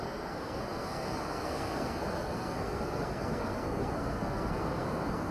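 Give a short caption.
Wind blowing over the microphone with surf on a beach behind it.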